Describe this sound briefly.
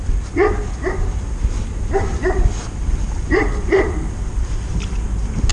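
A dog barking.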